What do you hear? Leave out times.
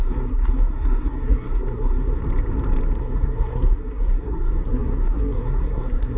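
Steady low rumble of wind and road noise on an action camera riding on a moving bicycle, with a few small clicks.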